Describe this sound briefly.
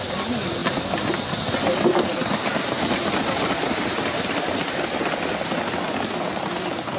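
Live-steam Gauge 3 model steam locomotive hissing steadily.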